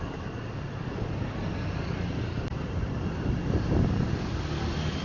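City street traffic rumbling, with a vehicle passing close that is loudest about four seconds in.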